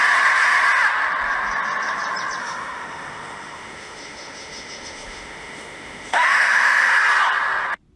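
A marmot standing upright and screaming: a long, loud scream that starts abruptly with a brief rising sweep and fades slowly over about four seconds, then a second scream that starts suddenly near the end.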